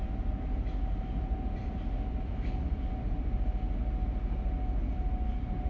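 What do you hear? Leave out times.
Tokyo Metro 02 series subway train running at speed, heard from inside a passenger car: steady rumble and rolling noise with faint clicks of the wheels over rail joints.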